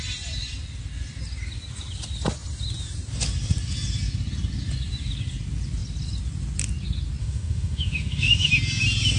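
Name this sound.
birds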